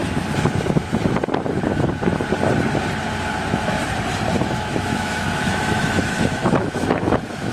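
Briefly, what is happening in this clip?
Tracked demolition excavator at work, its engine and hydraulics running with a steady whine, and repeated knocks and crunching of rubble as the arm pulls at the building.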